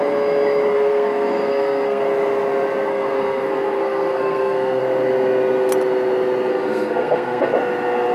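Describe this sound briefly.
Running sound heard inside an E233 series electric motor car: the traction motor and inverter whine, a few steady tones slowly falling in pitch as the train slows for the next station.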